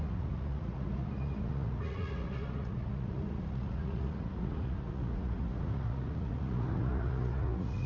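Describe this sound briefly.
City street traffic: a steady rumble of vehicle engines.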